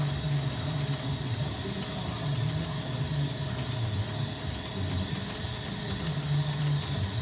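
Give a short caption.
Okuma multitasking CNC lathe turning a large martensitic stainless steel shaft under flood coolant: steady machining and spindle noise with a thin steady whine, coolant spray hissing and an uneven low rumble from the cut.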